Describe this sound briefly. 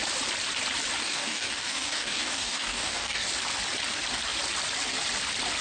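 Running water flowing and splashing steadily, an even, unbroken sound with no pauses or changes.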